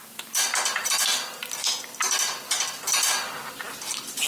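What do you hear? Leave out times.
Budgerigar that has just begun to talk, murmuring and chattering softly as it tries to say a word it has learned, in short broken chirps with a few sharp clicks.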